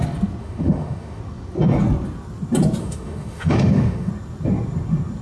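Puyuma TEMU2000 electric tilting train running, heard inside the car: a low rolling rumble broken by heavy knocks and short clatters at roughly one-second intervals, irregularly spaced.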